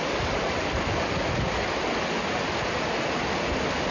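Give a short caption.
River rapids rushing over rocks: a steady, even rush of water, with a few low rumbles.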